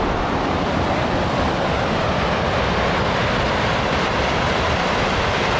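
Steady rushing of a fast river running over rocky rapids.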